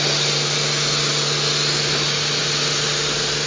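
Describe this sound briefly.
Car-wash pressure washer wand spraying water, a steady hiss over the steady hum of the pump.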